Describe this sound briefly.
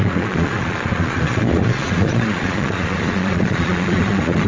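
Road traffic noise and wind on the microphone, heard from a moving two-wheeler in city traffic: a steady, rough noise without any clear single event.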